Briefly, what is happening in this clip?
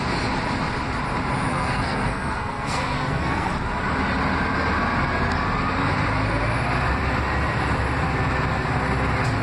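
Orion VII CNG transit bus heard from inside the passenger cabin while driving: steady engine, tyre and road noise.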